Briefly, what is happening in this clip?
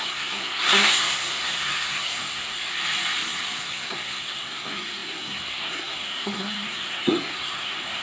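Mustard-paste gravy sizzling and bubbling in a non-stick kadai over a gas burner, a steady hiss.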